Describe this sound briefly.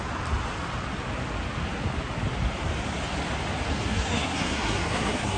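Wet city street ambience: a steady hiss that swells now and then as cars pass on wet road, over a low, unsteady rumble of wind on the microphone.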